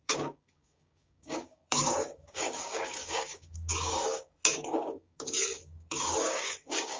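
A spatula stirring a watery pea and tomato gravy in a metal kadai, scraping against the pan in a run of short repeated strokes that begin about two seconds in.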